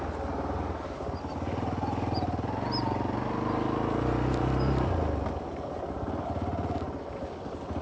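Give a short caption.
Hero XPulse motorcycle's single-cylinder engine running.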